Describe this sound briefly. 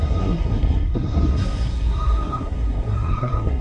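Semi truck reversing.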